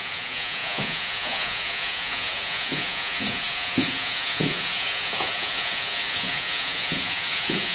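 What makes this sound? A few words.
frying pan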